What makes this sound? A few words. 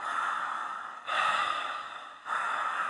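breathing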